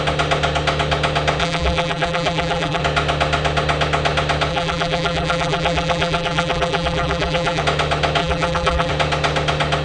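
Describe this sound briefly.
Vacuum pump of a neon-tube processing manifold running steadily: a rapid, even mechanical pulsing over a low hum.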